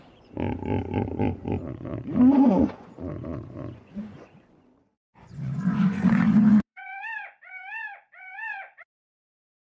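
Rough, low animal grunting and growling that cuts off abruptly about six and a half seconds in. It is followed by three short calls from a peafowl in quick succession, each rising and falling in pitch.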